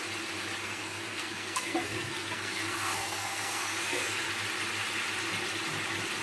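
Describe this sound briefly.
Chicken curry with water just added, bubbling and hissing steadily in a hot pan on a gas stove.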